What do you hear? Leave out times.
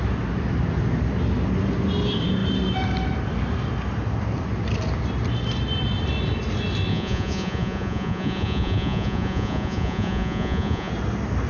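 Steady low rumble of road traffic, with short high-pitched chirps now and then.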